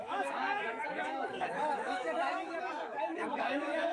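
Several men talking at once in lively, overlapping conversation.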